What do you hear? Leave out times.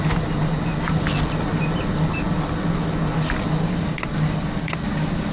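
Computer mouse button clicking.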